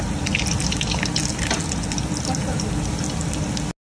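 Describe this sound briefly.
Spring rolls deep-frying in hot oil in a wok: a steady sizzle.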